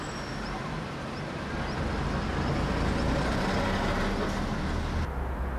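Outdoor city street ambience: a steady rumble of passing traffic, with an abrupt change in tone about five seconds in.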